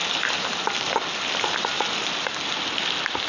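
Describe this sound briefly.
Ground meat sizzling in a cast-iron Dutch oven over a wood fire: a steady hiss dotted with sharp crackling pops.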